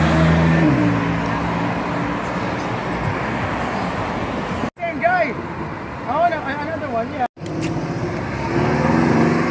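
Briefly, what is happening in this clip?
City street traffic: car engines running and cars driving past, in several short spliced clips.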